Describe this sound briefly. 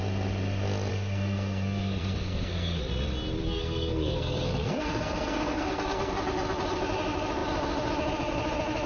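BMW S1000RR inline-four motorcycle engine, run with no exhaust tip, holding a steady note at constant speed for most of the stretch.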